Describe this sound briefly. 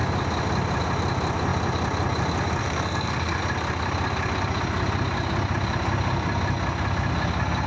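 Diesel engine of a 2009 Mack GU713 Granite dump/plow truck running steadily at idle, with a steady high whine over it.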